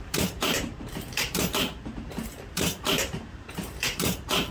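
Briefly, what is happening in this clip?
Straight-stitch sewing machine stitching slowly in short runs along a buttonhole edge.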